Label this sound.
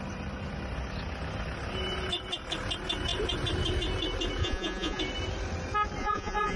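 car horn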